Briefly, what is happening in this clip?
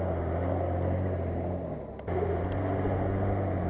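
Nissan Patrol 4x4's engine running under load as it drives through mud.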